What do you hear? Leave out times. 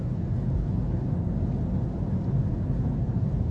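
Steady low rumble of a car heard from inside the cabin, its engine and tyres running slowly along a snow-covered road.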